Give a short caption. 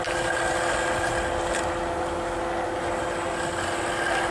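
Sveaverken Blix robotic lawn mower running faintly with a steady hum as it drives and cuts across grass.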